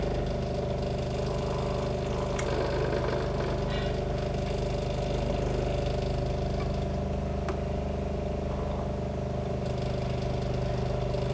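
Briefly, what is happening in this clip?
Elna sewing machine running: a steady motor hum with faint scattered ticks from the mechanism.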